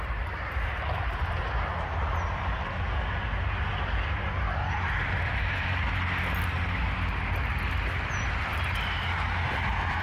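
Steady hiss of road traffic with a low wind rumble on the microphone, and a few faint high bird chirps.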